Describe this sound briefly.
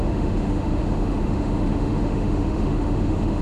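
MAN 4x4 truck's diesel engine running steadily under way, with road noise.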